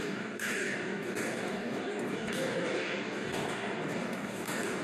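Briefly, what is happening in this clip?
Pickleball rally.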